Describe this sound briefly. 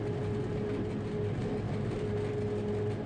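M62-series diesel locomotive heard from inside its cab while the train runs: the diesel engine drones steadily with a few constant held tones over a dense running noise, unchanging throughout.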